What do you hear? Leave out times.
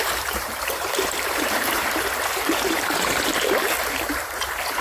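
Small sea waves lapping and splashing gently at a rocky shore, an irregular watery wash.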